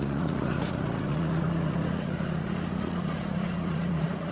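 Two-wheeler's engine running steadily while riding, a constant drone that holds the same pitch throughout.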